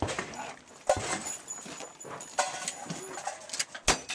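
Shotgun fired three times: two sharp shots close together near the start and a third near the end, with faint voices between.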